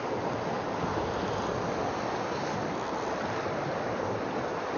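Water rushing along the hull of a J70 sailboat sailing fast in strong wind, a steady loud rush of bow wave and spray mixed with wind.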